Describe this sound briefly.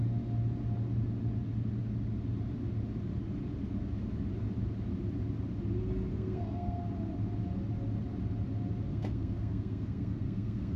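Steady cabin noise inside a Boeing 777-200ER: an even low hum and rumble from the engines and airframe.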